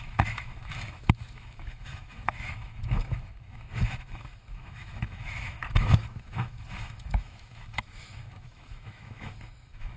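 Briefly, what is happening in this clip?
Irregular knocks, scrapes and brush rustling up close, over a ragged low rumble, as a crashed dirt bike is handled in dry scrub.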